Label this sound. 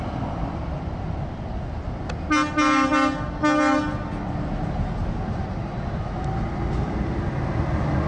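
truck horn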